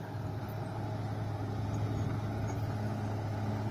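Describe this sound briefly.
Caterpillar D6R XL bulldozer's diesel engine running steadily.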